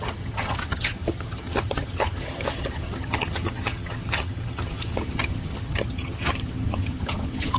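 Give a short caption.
Close-miked eating: crisp crunching bites and chewing of raw small round eggplant with rice, many sharp crunches scattered throughout, over a steady low hum.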